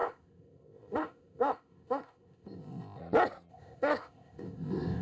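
Two dogs fighting at close range: about seven sharp barks over a long, low growl that swells louder twice in the second half.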